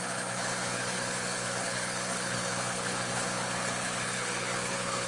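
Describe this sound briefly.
Small electric drive motor spinning a car alternator on a bench rig, running at a steady speed with an even hum and whine. The alternator's excite wire is disconnected, so it is not charging the battery.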